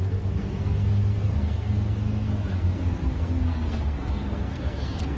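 Street traffic: a motor vehicle engine running nearby, a steady low hum.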